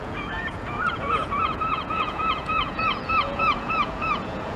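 A gull giving its long call: a run of about a dozen repeated yelping notes, about four a second, starting about a second in and stopping near the end.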